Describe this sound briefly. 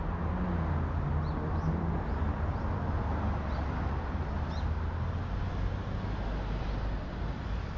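Street traffic noise, a steady rumble.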